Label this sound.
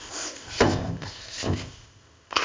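plywood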